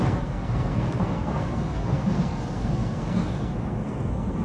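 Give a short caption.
Subway train running over the rails, heard from inside the carriage.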